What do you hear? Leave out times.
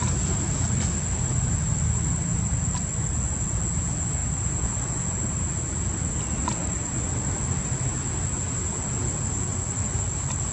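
A steady chorus of insects keeps up one continuous high-pitched drone, over a low, even rumble.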